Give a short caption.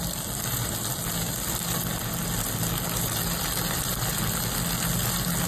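Red curry paste sizzling and bubbling as it fries in oil in a nonstick pan, over a steady low hum.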